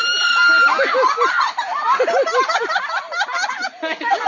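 A high-pitched scream held for just under a second, then a long run of laughter in short rising-and-falling bursts.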